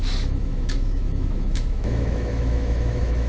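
A motor trawler's starboard engine running on its own at canal speed, a steady low drone heard from the wheelhouse. About two seconds in it grows fuller and louder at the low end.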